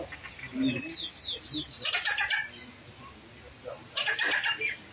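Racket-tailed drongo calling faintly: a quick run of about five short falling whistles, then bursts of harsh chattering notes about two seconds in and again near the end, closing on a falling whistle.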